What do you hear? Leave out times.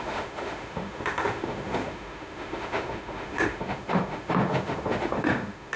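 Handling noise of desk equipment: scattered light clicks and knocks as cables are plugged in and a computer mouse is set down on the desk.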